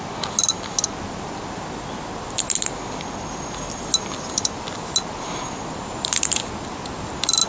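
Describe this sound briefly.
Sharp clicks and snaps from the mechanism of a Daiwa Jupiter-Z 2553 fixed spool fishing reel being worked by hand. They come singly and in short quick clusters at irregular intervals.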